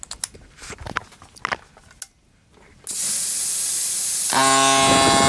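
Plug and cable handling clicks and knocks, then about three seconds in a small electric air compressor starts with a loud steady hiss of air. About a second and a half later its motor comes up to full running with a louder humming drone on top of the hiss.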